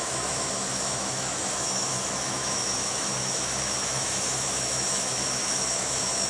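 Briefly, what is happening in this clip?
Four Allison T56 turboprop engines of a P-3C Orion running at taxi power as the aircraft taxis, a steady low propeller drone with a high turbine whine over it.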